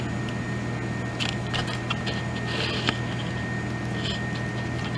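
Steady low background hum with a thin, steady high whine, and a few faint clicks and soft hisses.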